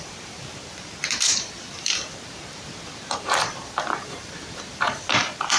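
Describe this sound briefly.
Irregular clicks, taps and light knocks of hand-held 3D-printed plastic gearbox parts and small steel pins being handled and pushed together, a few sharp clicks at a time.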